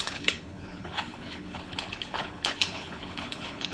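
Plastic MRE flameless ration heater bag crinkling and rustling as it is pushed into its cardboard sleeve, in irregular small clicks and crackles.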